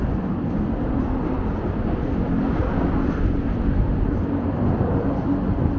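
Steady low rumble of city traffic, with a faint engine hum midway and a brief knock at the end.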